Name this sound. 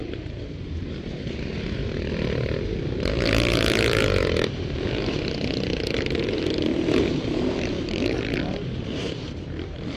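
dirt bike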